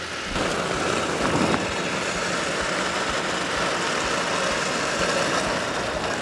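Wood pellets pouring in a steady stream from a 20-pound bag into the hopper of a Pit Boss vertical pellet smoker, starting about half a second in.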